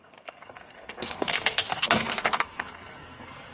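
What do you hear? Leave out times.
A car tyre rolls over and crushes small plastic objects on asphalt.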